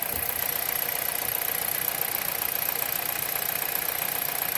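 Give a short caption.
2009 Dodge Caliber's four-cylinder engine idling steadily, heard close up over the open engine bay.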